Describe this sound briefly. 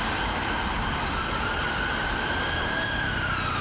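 Emergency vehicle sirens from a Metropolitan Police BMW 530d and a London Ambulance Service Skoda Octavia responding.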